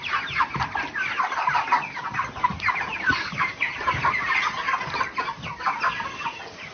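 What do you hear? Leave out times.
A large flock of broiler chickens, about 37 days old, clucking and peeping together: many short calls, often falling in pitch, overlapping without a break.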